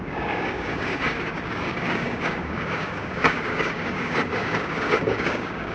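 Thin plastic bag crinkling and rustling as it is pulled off a greasy gloved hand, with several sharp crackles.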